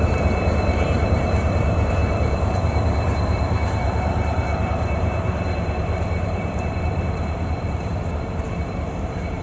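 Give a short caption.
Indian Railways WDP4B diesel locomotive's 16-cylinder two-stroke EMD engine idling at standstill.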